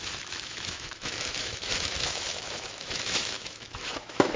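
Clear plastic bag crinkling and rustling as a boot is handled and unwrapped from it, with one sharp tap near the end.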